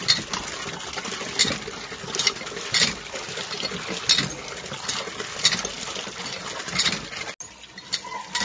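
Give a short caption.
Hand-lever water pump being worked, its water gushing and splashing into a plastic bucket.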